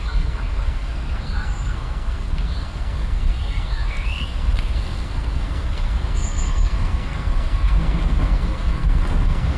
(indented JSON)
{
  "title": "cologne, stadtgarten, unter Hasel Baum, nachmittags - cologne, stadtgarten, unter hasel baum, nachmittags",
  "date": "2008-06-12 16:57:00",
  "description": "unter haselbaum nahe weg stehend - stereofeldaufnahmen im juni 08 - nachmittags\nproject: klang raum garten/ sound in public spaces - in & outdoor nearfield recordings",
  "latitude": "50.94",
  "longitude": "6.94",
  "altitude": "51",
  "timezone": "Europe/Berlin"
}